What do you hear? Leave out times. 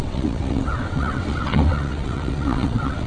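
A few scattered knocks and clunks over a steady low background rumble.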